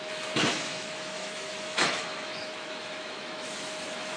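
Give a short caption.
Automated foundry casting machine running.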